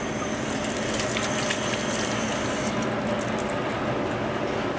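Water running from a faucet into a stainless-steel sink as hands are rinsed under it, thinning out about three seconds in, over a steady low hum.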